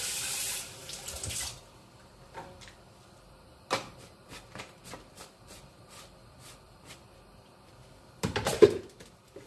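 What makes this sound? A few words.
blender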